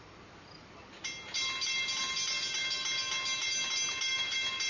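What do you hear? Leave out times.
Train bell ringing rapidly and steadily as an NJ Transit ALP-46 electric locomotive and Comet coaches move slowly past.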